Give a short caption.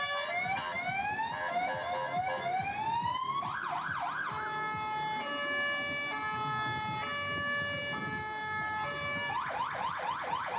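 Fire engine sirens sounding together and cycling through their tones: a slow rising wail, a rapid yelp, and a stepping two-tone hi-lo pattern, with two sirens overlapping at times.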